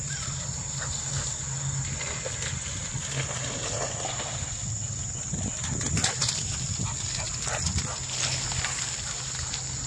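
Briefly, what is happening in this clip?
Two dogs playing and running through tall grass: rustling and scattered short thumps of their movement, with the dogs' breathing and grunting.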